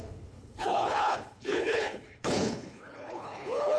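A squad of soldiers shouting a drill cry in unison, in two loud bursts, followed by one sharp impact during a rifle drill. Near the end the crowd begins cheering.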